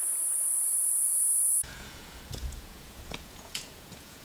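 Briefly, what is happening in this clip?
A rushing, water-like haze with a high hiss that swells steadily louder.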